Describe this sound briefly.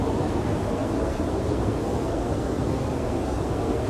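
Blizzard wind: a steady, deep rushing noise that holds even, without gusts or breaks.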